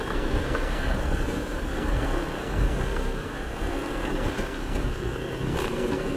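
Honda ADV 150 scooter's single-cylinder engine running steadily while riding a loose gravel and sand track, under a heavy rumble of road and wind noise.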